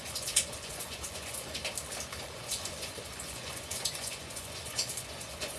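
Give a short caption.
Steady rain falling on a paved garden path and leafy plants, with many separate drops tapping sharply through an even wash of rain noise.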